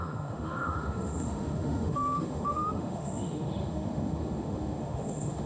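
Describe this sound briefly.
Wild birds calling over a faint, steady outdoor background hiss.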